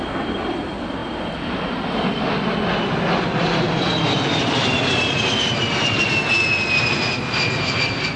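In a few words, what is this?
jet aircraft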